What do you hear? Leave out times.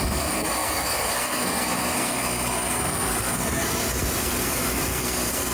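Wood-Mizer LT40 Wide band sawmill running steadily, its engine driving the band blade as it saws boards off a cant.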